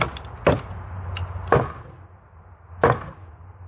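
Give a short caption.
Small camping hatchet splitting short sticks of softwood.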